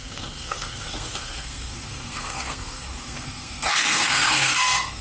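RC buggy's motor and gear drivetrain whirring loudly in one burst of about a second, starting about four seconds in, as the throttle is worked from the transmitter with the rear wheels held off the floor so they spin freely.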